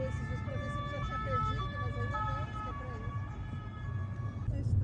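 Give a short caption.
Road traffic noise with a steady low rumble.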